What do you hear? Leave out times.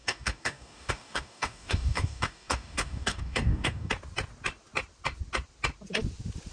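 A small hammer tapping on a Hults Bruk axe head while hanging it back on its wooden handle.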